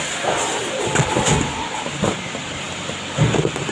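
A cardboard carton being handled and moved about, with a few scattered knocks and scrapes against the box and a louder cluster of them near the end.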